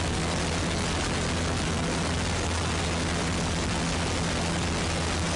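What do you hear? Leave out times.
Great Lakes biplane's piston engine and propeller droning steadily in flight, with a heavy rush of wind over the microphone.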